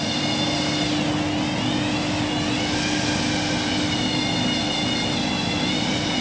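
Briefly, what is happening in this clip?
Steady running machinery in a ship's engine room: a constant low hum with a high whine that wavers and drifts in pitch.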